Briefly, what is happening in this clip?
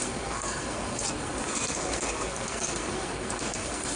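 A thin stream of water pattering and splashing onto plant leaves and potting mix in small plastic cups.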